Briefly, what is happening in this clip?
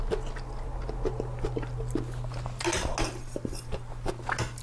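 Close-miked eating of rice-noodle soup: chewing and wet mouth sounds, with a steel spoon and fork clicking against the bowl.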